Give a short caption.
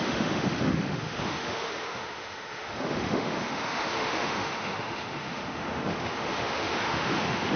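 Small Mediterranean waves breaking and washing up a pebble beach.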